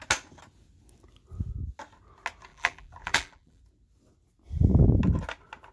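Sharp plastic clicks and rattles of a small battery compartment being opened and AAA batteries being fitted, with a couple of duller handling thumps, one around one and a half seconds in and a longer one about four and a half seconds in.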